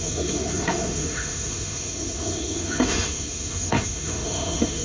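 Crickets chirping steadily, with a few sharp knocks of a large knife chopping meat on a cutting board, the loudest a little before four seconds in.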